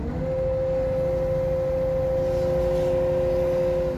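Kato 20-ton mobile crane's diesel engine revving up and then held steady at high revs, heard from the operator's cab.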